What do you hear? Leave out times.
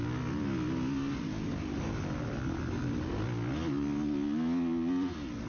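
Motocross dirt bike engines revving up and down over and over.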